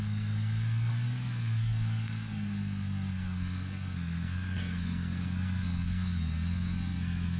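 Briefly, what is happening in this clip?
An off-road 4x4's engine running steadily at low revs, its pitch sagging slightly now and then.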